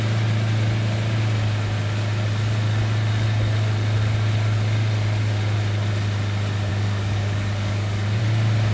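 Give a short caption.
Small boat's outboard motor running at a steady speed as the boat travels.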